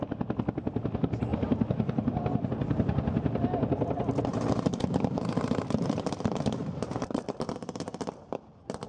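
Helicopter rotor beating in a rapid, even pulse, loud and close, with a brief drop near the end.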